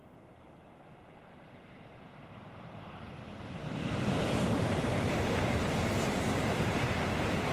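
Shinkansen bullet train passing close by at high speed, heard from behind a trackside sound barrier: a rush of noise that builds and, about four seconds in, swells quickly to a loud, steady roar that holds.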